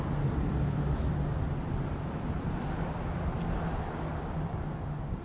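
Steady rumble of road traffic on the highway bridge overhead, slowly fading.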